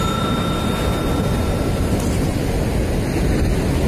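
Steady rush of sea surf washing over rocks, with wind on the microphone. A high ringing tone dies away in the first two seconds.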